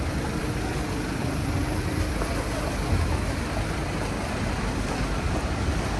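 Busy city street ambience: steady traffic noise with a low rumble of buses and cars passing.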